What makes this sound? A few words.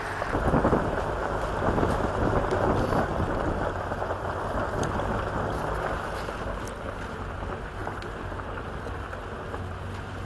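car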